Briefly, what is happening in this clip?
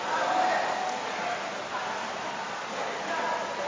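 Indistinct voices of players calling to each other across a small-sided football pitch, with a few sharp knocks of the ball being kicked.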